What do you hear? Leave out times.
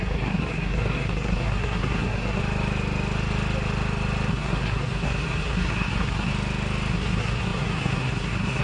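Riding lawn mower's engine being cranked by the electric starter on jump-box power, since its battery is bad.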